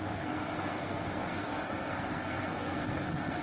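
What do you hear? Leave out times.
Tracked farm tractor's diesel engine running steadily under load as it pulls a rear puddling implement through a flooded rice paddy's mud and water.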